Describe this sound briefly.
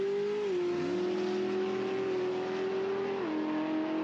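Cadillac drag car's supercharged V8 at full throttle on a drag-strip pass.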